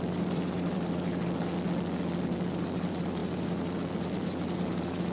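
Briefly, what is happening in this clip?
Helicopter running steadily in flight: a loud, unbroken engine and rotor drone at a constant pitch.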